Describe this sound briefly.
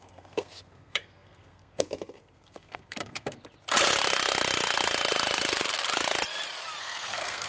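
Hammer blows on the wrench fitted to a seized, rusted truck lug nut.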